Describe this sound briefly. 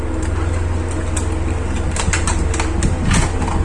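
Clear plastic cassette case being opened and its folded paper J-card insert pulled out and handled.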